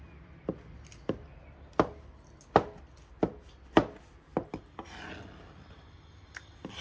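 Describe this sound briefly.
Kitchen knife chopping soft roasted tomatoes on a wooden cutting board.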